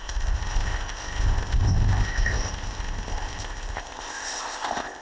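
Mountain bike rolling down a steep dirt trail: a low rumble of tyres on dirt and wind on the camera, with faint high squeaks and a couple of sharp knocks near the end.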